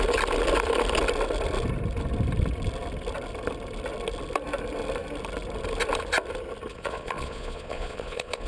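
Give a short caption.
Diamondback hardtail 29er mountain bike riding over a dirt trail: tyres crunching on dirt and gravel, with frequent sharp rattles and knocks from bumps and wind rumbling on the microphone.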